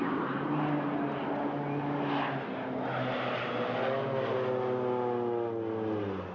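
Two propeller aerobatic planes making a low formation pass: a steady engine drone whose pitch slides down as they go by, about three and a half seconds in, then drops in level near the end.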